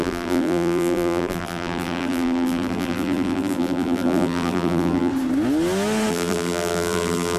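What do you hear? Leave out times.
Two-stroke engine of a home-built Honda Odyssey ATV with an expansion chamber.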